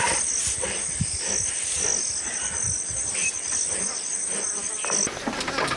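Insects trilling steadily in the bush, a high-pitched drone that cuts off suddenly near the end, with faint scattered clicks and knocks.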